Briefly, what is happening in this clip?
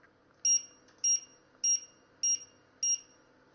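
Touch controls of a glass-top electric hob beeping as its keys are pressed to set the heat level.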